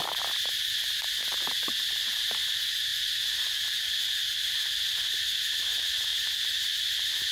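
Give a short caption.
Steady insect chorus, a continuous high-pitched buzzing trill.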